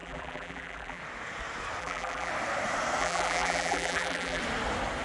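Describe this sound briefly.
Articulated lorry driving past on a dual carriageway.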